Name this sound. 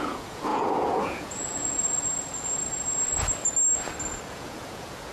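hazel grouse call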